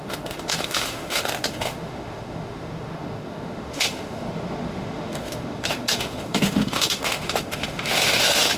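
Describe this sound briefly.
Plastic clicking and clattering from an HP mechanical keyboard's keys and keycaps being worked on.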